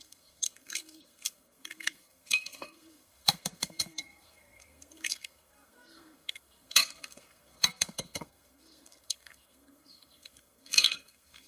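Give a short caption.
Eggs knocked and cracked against the rim of a glass bowl.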